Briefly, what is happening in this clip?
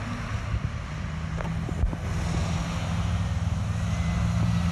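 Fire engine passing with its siren sounding.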